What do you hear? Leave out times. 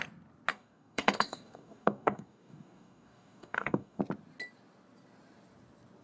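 Stone-on-flint percussion: a flint core struck through a stone punch.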